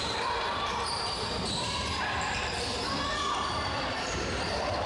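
Basketball game sounds in a gym: a ball bouncing on the court amid voices of players and spectators, echoing in the large hall.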